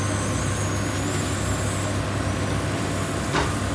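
Steady low hum of kitchen background noise, with one sharp knock near the end.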